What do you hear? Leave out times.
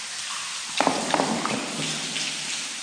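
Water dripping inside a tunnel.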